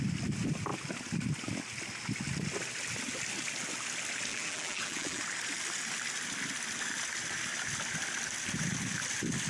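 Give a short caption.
Waterfall running steadily over rocks, a continuous trickling rush of water.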